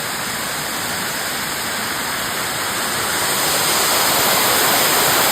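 Waterfall: a steady rush of falling water, getting a little louder in the second half.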